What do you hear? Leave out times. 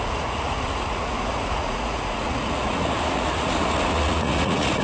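Two-car Fiat diesel railcar approaching and passing close by: its engine drone grows.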